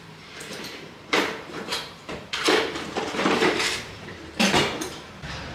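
Metal parts clanking and rattling as they are handled: several sharp clanks with short ringing, the loudest about two and a half seconds in. A low steady hum comes in near the end.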